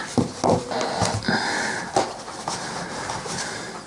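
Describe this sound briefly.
Cardstock box being pressed and handled by hand: soft paper rubbing and rustling.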